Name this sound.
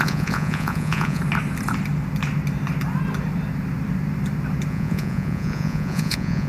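applause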